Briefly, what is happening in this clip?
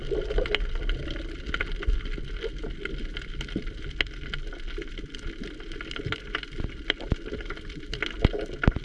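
Underwater ambience picked up by an action camera's microphone: a steady muffled water rush with many scattered sharp clicks and crackles.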